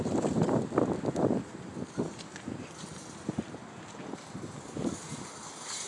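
Wind buffeting a phone's microphone while walking outdoors, heavy rumbling gusts for the first second and a half or so, then a lower steady rush with a few faint taps.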